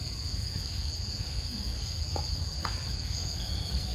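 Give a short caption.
Insects calling steadily, a continuous high-pitched drone, over a low steady rumble.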